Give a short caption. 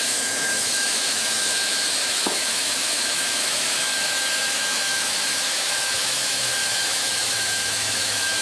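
A few light clicks.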